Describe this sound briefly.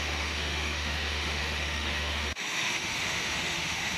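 Large band sawmill running and sawing through a trembesi (rain tree) log: a loud, steady hiss of the blade in the wood over the machine's hum.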